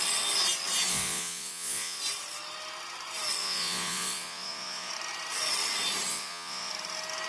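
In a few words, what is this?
miter saw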